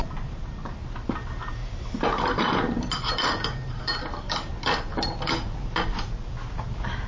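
Dishes and metal utensils clinking and knocking together in a quick irregular run of sharp clinks, some ringing briefly.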